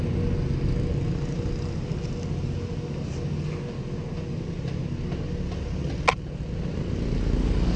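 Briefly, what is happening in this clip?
Steady low rumble of wind and road noise on a moving bicycle's action camera.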